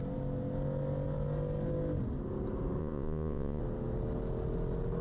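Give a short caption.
BMW M4's twin-turbo straight-six engine pulling hard, heard from inside the cabin.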